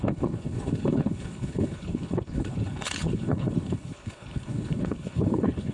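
Irregular low rumbles and knocks of wind and handling noise on the camera's microphone, with a few sharp clicks and a short hiss about three seconds in.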